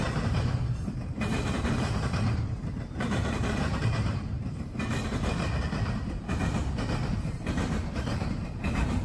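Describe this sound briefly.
Double-stack intermodal container train rolling past at close range: a steady rumble of wheels on rail, with repeated clacks as the wheel sets pass.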